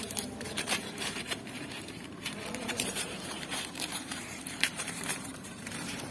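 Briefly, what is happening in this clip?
Paper rustling and crinkling in irregular short bursts as hands handle and wrap paper petals around a paper tulip, with small taps and clicks.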